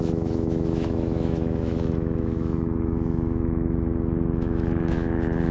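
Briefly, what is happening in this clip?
Helicopter running, a noisy drone with a fast low rotor pulse.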